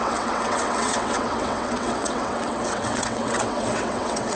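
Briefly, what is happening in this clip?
Steady hum of an idling car with papers crackling and clicking as they are pulled from behind a sun visor and leafed through.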